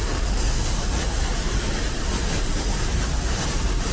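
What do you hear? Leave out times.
Loud, steady machinery noise.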